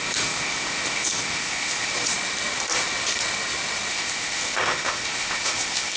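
A square of origami paper being folded and pressed flat by hand: scattered faint ticks and paper rustles, coming more often in the second half, over a faint steady hiss.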